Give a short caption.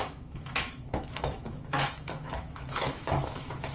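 Irregular clicks, taps and rustles of a hockey card tin being unwrapped and opened, its lid and inner cardboard box handled and set down.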